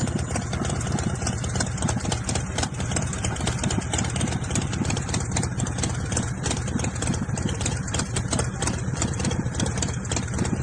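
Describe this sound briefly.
Custom chopper motorcycle's engine idling steadily, a fast even stream of exhaust pulses with no revving.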